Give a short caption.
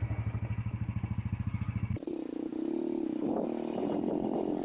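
Sears Compact 7 lawn tractor's small engine running with a fast, even putter as it is driven.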